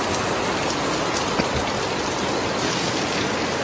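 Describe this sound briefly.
Heavy squall rain pouring down in a steady hiss.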